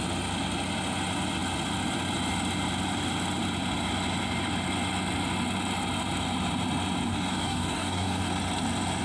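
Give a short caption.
Kubota rice combine harvester running steadily as it cuts.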